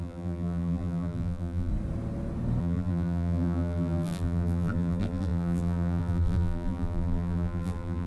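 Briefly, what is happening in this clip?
2013 Acura ZDX's 3.7-litre V6 and road noise heard from inside the cabin while driving.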